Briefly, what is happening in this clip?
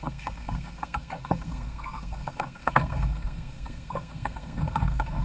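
Choppy water slapping against the hull of a Hobie Adventure Island trimaran kayak: a constant low rumble with frequent small, irregular knocks.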